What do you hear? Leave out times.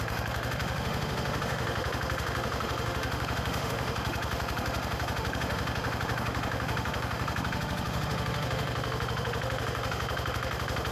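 Kubota RD 65 single-cylinder engine of a two-wheel hand tractor running steadily under load, a rapid, even knocking beat, while its cage wheels and tiller work a waterlogged paddy.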